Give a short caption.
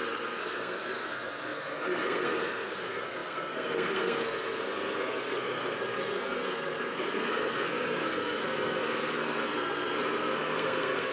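Radio-controlled wheel loader and RC monster truck running, their motors and gearing whining steadily and rising and easing as the loader pushes and lifts the truck.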